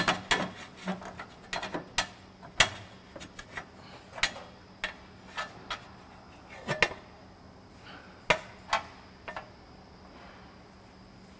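Metal fuel-tank strap clanking and scraping against the tank and frame as it is worked loose by hand: a string of irregular sharp clicks and knocks, thick at first and spaced out later, stopping about nine seconds in.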